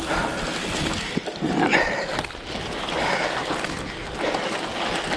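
Wind blowing over the microphone in a steady rush of noise.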